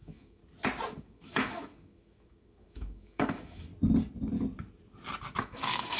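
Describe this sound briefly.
Kitchen knife cutting zucchini on an end-grain wooden cutting board: separate sharp knocks of the blade against the wood at irregular intervals.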